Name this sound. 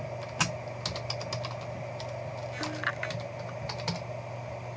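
keyboard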